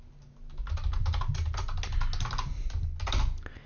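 Typing on a computer keyboard: a quick run of keystrokes that starts a little under a second in and stops shortly before the end.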